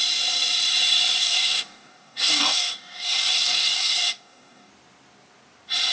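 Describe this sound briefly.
Compressed air from an air compressor hissing out of the hose of a homemade fake-vomit rig in three blasts.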